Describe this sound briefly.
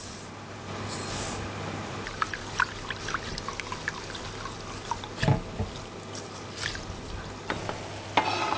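Minced meat frying and sizzling in a stainless steel pan, stirred with a silicone spatula that scrapes and knocks against the pan.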